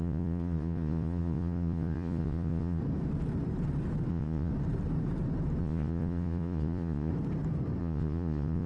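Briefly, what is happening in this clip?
Airbus A330-200's jet engines at takeoff power and runway rumble, heard from inside the cabin during the takeoff roll: a loud, steady, deep roar.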